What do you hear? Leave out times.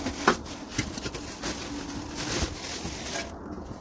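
Irregular clicks, taps and light scraping of grill parts and hardware being handled during assembly.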